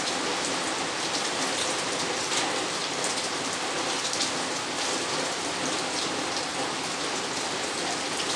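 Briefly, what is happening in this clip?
Steady rain falling.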